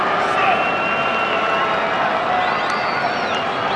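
Football stadium crowd noise: a steady mass of many voices from the stands.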